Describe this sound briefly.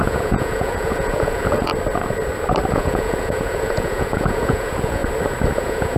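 Stream water heard from under the surface.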